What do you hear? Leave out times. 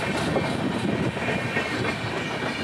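LHB passenger coaches of an Indian Railways express rolling past: a steady rumble of steel wheels on rail with clickety-clack over the rail joints.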